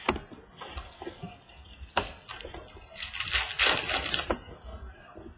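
Trading cards and their foil pack being handled: a few light clicks and taps, then a crinkly rustle lasting over a second about three seconds in.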